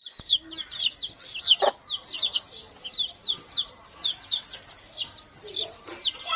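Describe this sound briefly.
Chickens in a coop: chicks peeping in long runs of quick, high chirps.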